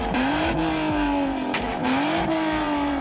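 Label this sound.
car exhaust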